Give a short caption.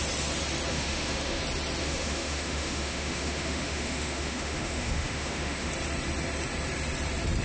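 Steady machinery noise and low hum from a submerged arc welding setup on a large steel pipe, with a few light clicks.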